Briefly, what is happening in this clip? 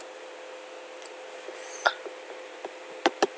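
Scattered sharp clicks of someone working a computer.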